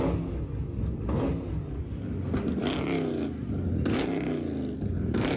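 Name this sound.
car exhaust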